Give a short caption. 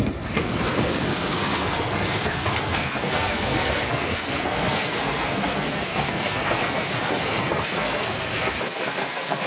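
Heavy rain and large hailstones pelting the ground, a dense, steady downpour noise.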